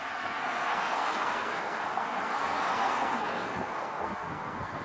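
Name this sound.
jet engine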